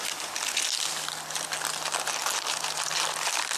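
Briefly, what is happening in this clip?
A crisp lettuce leaf crinkling and crackling as it is pressed and smoothed onto a slice of bread, in a string of small, quiet rustles and ticks.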